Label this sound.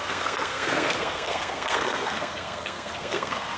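water waves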